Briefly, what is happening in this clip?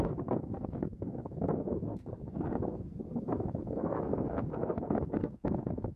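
Wind buffeting the camera's microphone in gusts, a rough rumbling noise that swells and eases, with crackles through it.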